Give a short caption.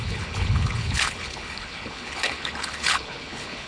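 Lettuce leaves being rinsed by hand in a metal basin of water: water trickling and dripping off the lifted leaves, with a few sharp splashes.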